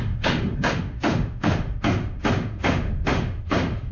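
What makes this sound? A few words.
footsteps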